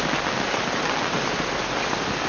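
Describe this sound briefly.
Heavy rain falling steadily on an umbrella overhead.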